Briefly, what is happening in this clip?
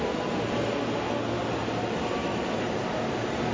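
JR West 223 series electric train running past along the platform: a steady, loud rumble of wheels on rail and running gear, with a faint motor whine.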